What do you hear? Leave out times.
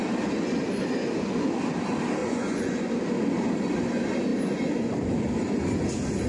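Open-top freight cars of a passing freight train rolling by close to the track: a loud, steady noise of steel wheels running on the rails, with no break in it.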